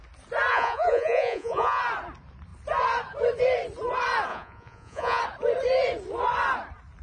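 Women's voices shouting a short protest slogan in a chant, a few syllables at a time, repeated four times at an even beat about every two and a half seconds.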